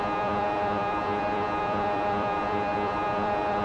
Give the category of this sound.
Sound effects > Other mechanisms, engines, machines